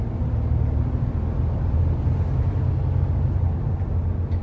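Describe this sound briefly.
Volvo B7TL double-decker bus's six-cylinder diesel running steadily under way, heard from inside the passenger saloon.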